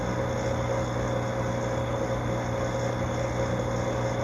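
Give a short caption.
Aquarium equipment running with a steady hum made of several fixed tones.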